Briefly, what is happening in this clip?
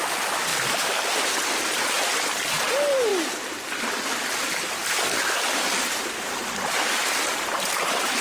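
A person jumping into a swimming pool with a sudden splash.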